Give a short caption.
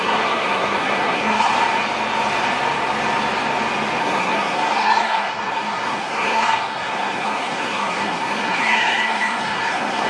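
DeWalt table saw running steadily while ripping mahogany, its tone wavering slightly as the wood is fed through.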